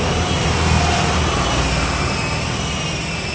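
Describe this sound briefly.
Distant engine noise: a steady low rumble with a faint wavering high whine, slowly fading.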